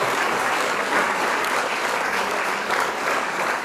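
Crowd applauding: dense, steady clapping.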